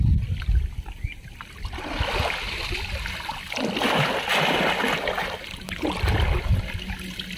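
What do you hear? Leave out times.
Shallow water splashing and sloshing as people wade and work bamboo polo fish traps and their hands through it.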